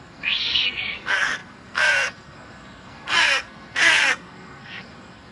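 Crow cawing: a longer call about half a second in, then four short caws in two pairs, and a faint last caw near the end.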